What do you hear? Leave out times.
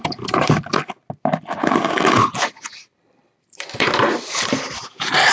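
A cardboard case being opened by hand.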